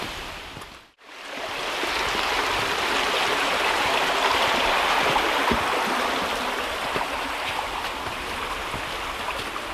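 Rushing stream water, a steady noise that swells for a few seconds and then eases a little. It cuts out almost completely for a moment about half a second in.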